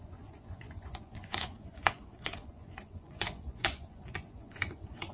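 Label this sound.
cat eating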